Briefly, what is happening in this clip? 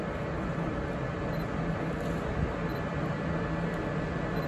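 Steady low rumble and hum of railway station ambience around a train, with a faint high whine held throughout.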